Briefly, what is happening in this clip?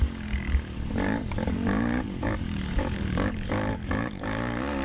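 Small 50cc race ATV engine revving up and down repeatedly as it is ridden hard over a rough dirt track, with frequent rattles and knocks from the bumps.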